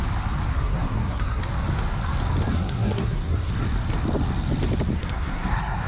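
Wind buffeting the microphone of a camera mounted on a moving bicycle, a steady loud rumble.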